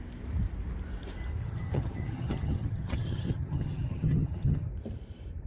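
Low outdoor rumble with faint footsteps and a couple of loud, low thumps of phone handling about two-thirds of the way through.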